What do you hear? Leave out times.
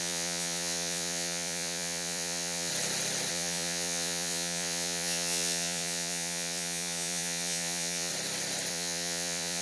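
Small engine running steadily, driving a Delco Remy car alternator rewired as a welder, with the crackle of a stick-welding arc over it. The engine's low note shifts slightly a few times.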